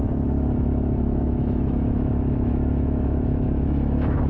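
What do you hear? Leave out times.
ATV engine running steadily under way, heard close from the machine itself.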